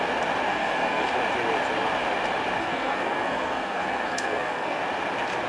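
Wagons of a loaded aggregates freight train rolling past and away on the track: a steady rumble of wheels on rail with a faint ringing tone and a few light clicks.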